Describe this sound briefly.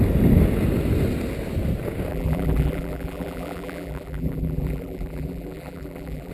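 Wind buffeting the skier's camera microphone during a fast run down a groomed ski slope: a low, noisy rumble.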